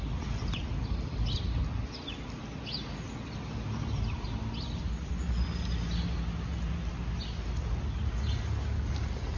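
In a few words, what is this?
footsteps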